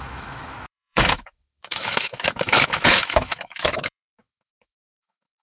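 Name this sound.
paper bag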